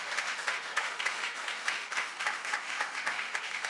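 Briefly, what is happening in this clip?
Audience applauding.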